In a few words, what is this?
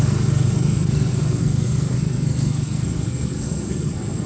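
engine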